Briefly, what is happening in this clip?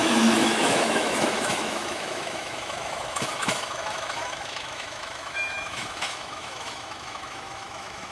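Passenger coaches of a train rolling past close by, wheels rumbling and clicking on the track.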